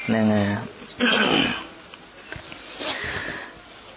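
A man's voice preaching in short bursts with pauses: a brief held syllable, then a sharp breathy sound just after a second in, and a faint breath near three seconds.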